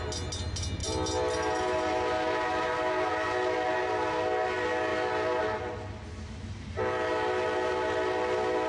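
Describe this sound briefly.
Locomotive air horn sounding a series of long blasts with short gaps for the grade crossing. A railroad crossing bell rings rapidly beneath the horn for part of the time.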